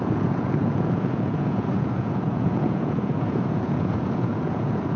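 Honda CB500X motorcycle on the move: a steady rush of wind and road noise with the engine running underneath.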